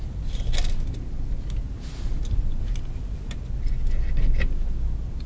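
Scattered small clicks and short scrapes of plastic and metal parts as a CD/DVD player's loader mechanism is taken apart by hand: the optical pickup sled and its metal guide shaft being worked loose.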